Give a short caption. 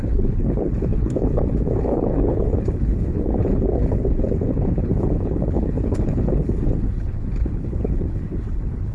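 Car driving, heard from inside the cabin: a steady rumble of engine and road noise from a 2013 Chevrolet Aveo.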